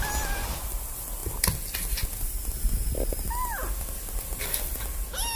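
Kitten mewing three times: short, high-pitched mews near the start, in the middle and near the end, the last one falling in pitch. A couple of faint taps fall in between.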